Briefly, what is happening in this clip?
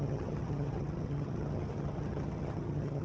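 Kawasaki Z650 motorcycle engine running at road speed with wind and road noise.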